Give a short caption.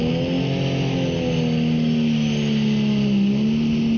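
A Prostock pulling tractor's turbocharged diesel engine working hard under load down the track.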